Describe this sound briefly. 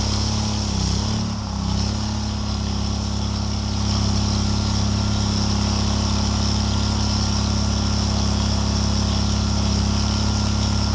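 Chainsaw engine running hard as the bar cuts into a plastered wall, its note dropping and picking back up several times under load.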